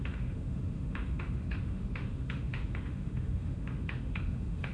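Chalk tapping and scratching on a blackboard as a sentence is written: short, irregular clicks, a few a second, over a steady low rumble.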